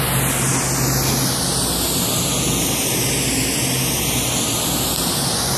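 Steady rushing noise with a low hum under it and no voices. A hollow sweep in its tone slides slowly down and back up over the few seconds.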